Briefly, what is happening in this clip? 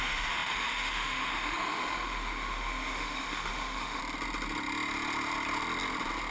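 Kawasaki KX500 two-stroke single-cylinder dirt bike engine running under the rider, revving up and down while riding a rough trail, with wind noise and a few short knocks from bumps.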